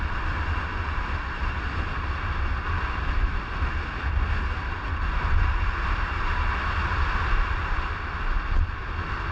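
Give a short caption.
Inline skate wheels rolling over asphalt at speed, a steady whir, under wind buffeting the microphone.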